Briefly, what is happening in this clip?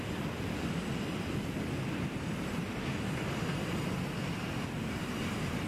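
Double-stack intermodal freight cars rolling steadily across a trestle: a continuous rumble of wheels on rail, with faint high wheel squeal now and then.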